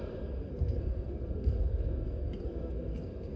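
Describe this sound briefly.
Badminton rally.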